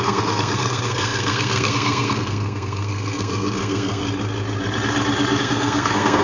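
A vehicle engine idling steadily, with a slight rise in pitch near the end.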